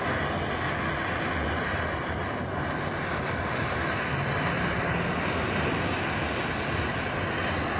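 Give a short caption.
Small handheld gas torch burning with a steady hiss as its flame heats heat-shrink tubing over a wire splice.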